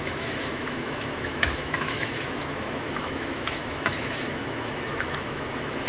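Steel ladle stirring and lifting thin kadhi in a steel bowl, with a few light clinks of the ladle against the bowl over a steady low background hum. The sharpest clink comes near the end.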